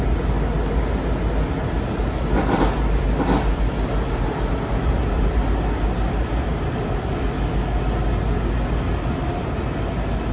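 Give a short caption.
Steady low rumble and rail noise of a passenger train running along the track, heard aboard the moving train.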